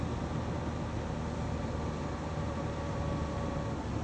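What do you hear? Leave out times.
Motorcycle engine running on the move under a steady rush of wind and road noise.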